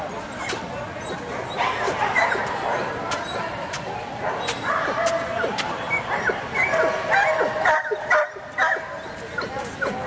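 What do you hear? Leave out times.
A dog barking and yipping repeatedly in short, sharp calls, with people's voices mixed in.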